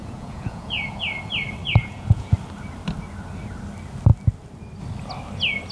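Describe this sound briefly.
Songbirds calling.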